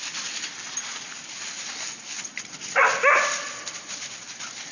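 A dog gives two quick barks, a little over two and a half seconds in.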